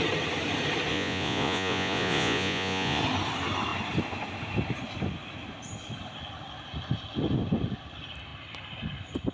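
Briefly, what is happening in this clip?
A diesel-hauled container freight train runs through the station.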